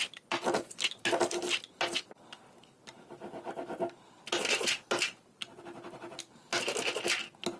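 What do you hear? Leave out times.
Rubber brayer rolling block-printing ink back and forth over a masking-tape print plate.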